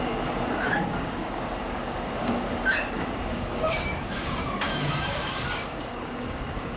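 A slow train rolling along the track, heard from on board: a steady low rumble of wheels on rail with a few sharp clicks, and two brief high screeches about four and five seconds in.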